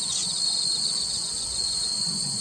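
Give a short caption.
Dense, steady chorus of crickets trilling high.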